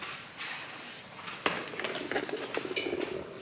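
Hands scrubbing shampoo lather into wet hair at a salon wash basin: soft wet rubbing, then a dense run of small sharp clicks and squelches in the second half, with a couple of brief hissy bursts near the end.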